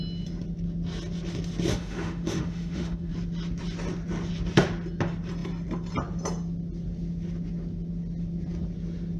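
Kitchen knife sawing through the crisp crust of a freshly baked homemade loaf, crackling irregularly for about seven seconds, with one sharper knock about four and a half seconds in. A steady low hum runs underneath.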